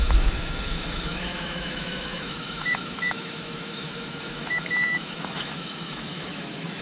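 Toy quadcopter's handheld remote control beeping: a pair of short high beeps about two and a half seconds in and another pair about four and a half seconds in, over the faint, steady high whine of the small drone's motors, which shifts slightly in pitch partway through.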